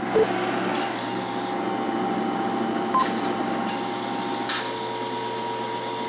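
A steady machine-like hum with a few constant tones, broken by a short beep at the start, a brief higher beep about three seconds in, and a few sharp clicks.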